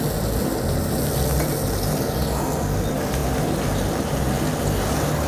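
Thick slabs of pork belly sizzling steadily on a tabletop barbecue grill.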